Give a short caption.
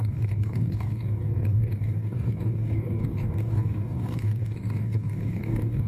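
Mountain bike in motion heard through an onboard camera's microphone: a loud, steady rumble of wind and riding noise with no letup.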